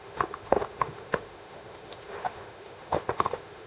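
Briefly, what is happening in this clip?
A small dog gnawing a hard bone-shaped chew treat.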